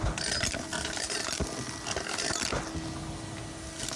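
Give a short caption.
Vacuum cleaner running with a steady motor hum while its floor tool sucks up fluff and loose coins from a carpet. Bursts of rattling hiss come as debris is drawn up the hose, with a few sharp clicks.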